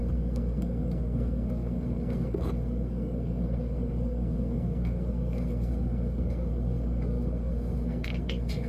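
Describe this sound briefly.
Comb rasping through long hair in quick repeated strokes, over a steady low hum.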